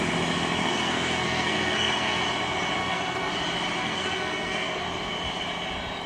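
Yellow DB class 725/726 diesel railcar set running past and moving away. Its engine and wheel noise fade steadily.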